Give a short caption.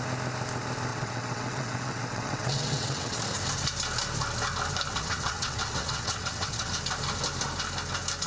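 Wood chipper running under load as branches are fed in, its engine note under a fast, continuous chopping clatter.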